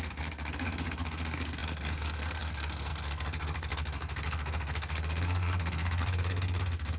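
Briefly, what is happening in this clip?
Square-body Chevrolet pickup's engine running, mostly at idle with light revs.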